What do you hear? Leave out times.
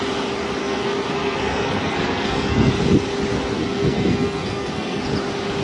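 A Learjet business jet's twin rear-mounted turbofan engines running at low power while taxiing, with a steady hum.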